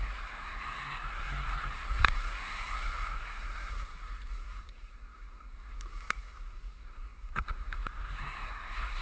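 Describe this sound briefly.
Skis sliding and carving on packed, groomed snow: a steady hiss with scattered sharp clicks, over a low wind rumble on the microphone.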